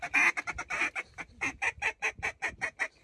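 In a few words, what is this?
goose call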